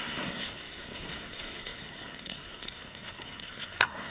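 Burgers sizzling on a gas grill: a steady hiss with scattered small pops, a little louder in the first second, and one sharper click about four seconds in.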